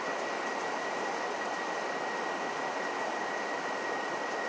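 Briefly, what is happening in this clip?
A steady, even hiss with a constant high-pitched whine running through it. No thunder is heard.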